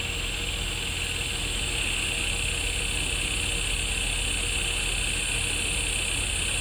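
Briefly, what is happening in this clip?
Steady outdoor background noise.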